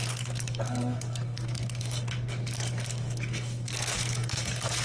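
Plastic packaging crinkling as a bundle of small plastic bags of diamond-painting drills is handled: a run of soft crackles that gets busier about four seconds in, over a steady low hum.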